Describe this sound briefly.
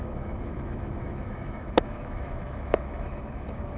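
Road and engine noise inside a moving car's cabin: a steady low rumble.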